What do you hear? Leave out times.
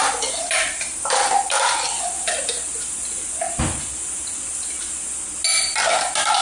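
Kitchen dishes and utensils clattering and clinking in three short bouts.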